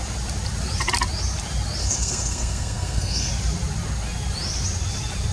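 Forest ambience: a steady low rumble under a high, buzzy call that rises and then levels off, repeating about every one and a half seconds. One sharp click comes about a second in, after a brief silence at the start.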